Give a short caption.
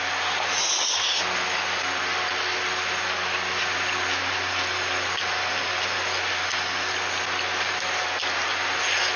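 Metal tongs clicking and scraping against a white disposable bowl while rice is scooped.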